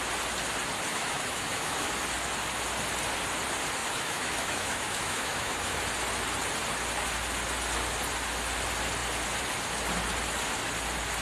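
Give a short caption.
Steady, even hiss of background noise with no distinct events.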